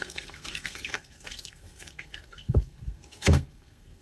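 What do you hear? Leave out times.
Wet bars of soaked soap and soft soap mush squished and kneaded by hand in a basin of water: irregular wet squelching and crackling lather with scattered clicks. There are a few sharper knocks along the way.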